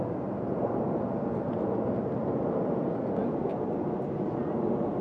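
Steady outdoor hubbub of road traffic and indistinct voices, with no single sound standing out.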